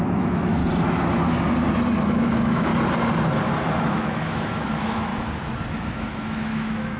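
Engine noise of a passing vehicle, swelling to its loudest about two seconds in and then slowly fading.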